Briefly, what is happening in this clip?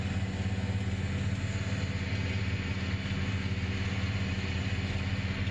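John Deere combine running steadily as its belt pickup header lifts a barley swath into the feeder: a loud, even machine drone.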